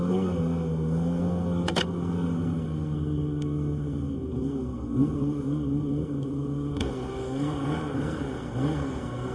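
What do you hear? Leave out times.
Polaris Pro S 800 snowmobile's two-stroke twin engine running under a rider, its pitch rising and falling again and again as the throttle is worked.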